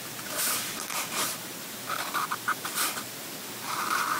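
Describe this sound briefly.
Black Sharpie felt-tip marker scratching across notebook paper in about five short, faint strokes as letter outlines are traced.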